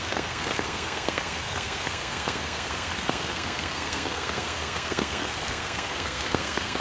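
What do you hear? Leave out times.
Steady rain falling, a constant hiss with scattered drip ticks.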